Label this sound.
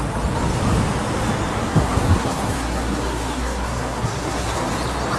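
bird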